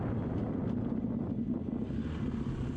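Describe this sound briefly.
Motorcycle ridden along a dirt road: engine running with a dense rush of wind and road rumble.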